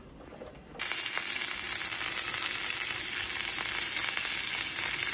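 A strip of meat sizzling in hot oil in a frying pan: a loud, steady hiss that cuts in suddenly about half a second in, after a quiet start.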